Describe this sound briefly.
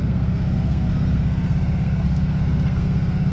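Class 156 Super Sprinter diesel multiple unit running under way, heard inside the passenger saloon: a steady low drone from its underfloor Cummins diesel engine.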